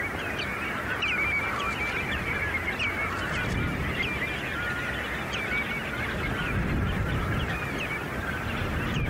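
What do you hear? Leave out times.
A large flock of birds calling, many short overlapping calls that never let up. Gusts of wind rumble low on the microphone now and then.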